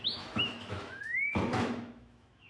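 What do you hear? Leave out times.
Green-winged saltator (trinca-ferro) singing loud whistled phrases of short notes that slide up and down.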